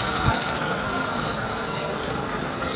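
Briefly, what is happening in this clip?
Outdoor ambience: a steady high insect drone.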